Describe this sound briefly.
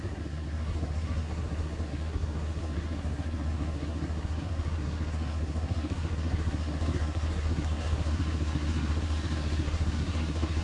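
2002 GMC Sierra 3500's 6.0-litre Vortec gasoline V8 idling steadily.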